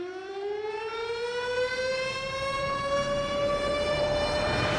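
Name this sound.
siren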